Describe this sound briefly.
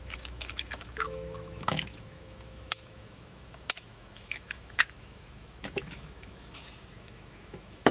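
A metal spoon clinking and scraping against a stainless steel bowl as raw ground pork stuffing is mixed.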